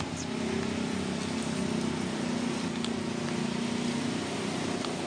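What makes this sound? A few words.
engine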